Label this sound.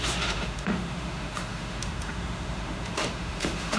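plastic bottle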